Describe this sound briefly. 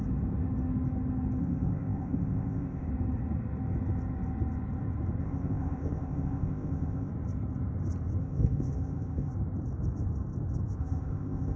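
Nathan K3LA five-chime air horn on a Union Pacific AC44C6M diesel locomotive sounding one short blast.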